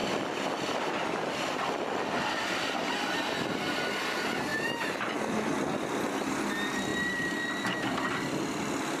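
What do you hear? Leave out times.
Caterpillar 320C hydraulic excavator running steadily as it digs soil out of an overturned steel dump-truck bed, with short high squealing notes now and then.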